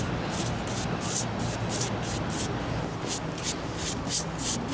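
Paintbrush stroking acrylic paint onto a PVC pipe bow: short swishes, about three a second, growing louder in the second half.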